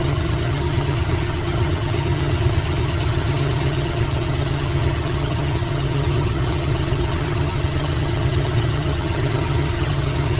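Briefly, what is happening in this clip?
Porsche 911SC's air-cooled 3.0-litre flat-six idling steadily, as it runs while the dry-sump oil level is read on the dipstick.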